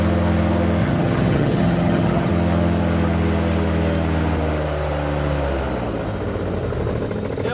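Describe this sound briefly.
Fresh Breeze paramotor engine and propeller running steadily.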